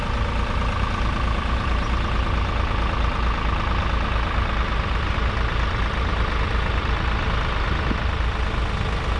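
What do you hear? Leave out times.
1969 John Deere 820's 2.5-litre three-cylinder diesel engine running steadily as the tractor pulls a two-furrow mounted plough through the ground.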